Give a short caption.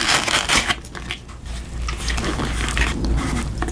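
Chopsticks stirring noodles and dumplings in an instant ramen cup.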